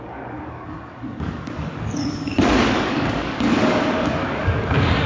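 Dodgeballs being thrown and bouncing on a hardwood gym floor, with players' voices. It starts suddenly with a loud impact about halfway through, and the hits and commotion carry on to the end.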